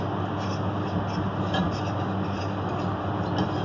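A spoon stirring a milk mixture in a small saucepan, with a steady soft scraping and light ticks of the spoon against the pan over a low hum.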